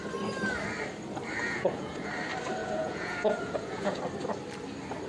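Aseel chickens clucking, with two sharp knocks about two and three and a half seconds in.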